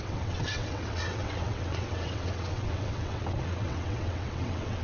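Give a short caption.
Bread patties sizzling as they deep-fry in hot oil in a metal pan, with a slotted spoon clicking and scraping against the pan as they are turned and lifted out. A steady low hum runs underneath.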